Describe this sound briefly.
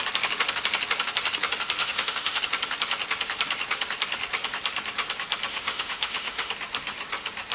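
Homemade Otis T. Carr-style spinning device running at speed, its copper coils and commutator rotating and making a rapid, dense mechanical clatter.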